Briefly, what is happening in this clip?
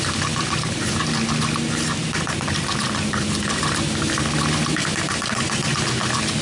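Metal spoon stirring a flour batter in a plastic bowl, clinking and scraping against the bowl in quick runs of clicks.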